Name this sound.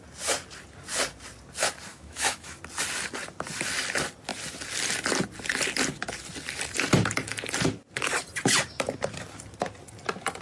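slime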